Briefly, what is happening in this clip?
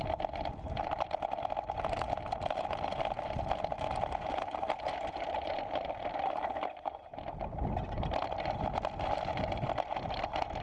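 Mountain bike rolling fast down a dirt and stone track: a steady whirring buzz from the bike and tyres, with rattles over the stones and wind buffeting the camera.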